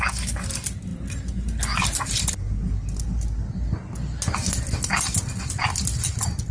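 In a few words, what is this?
grinding stone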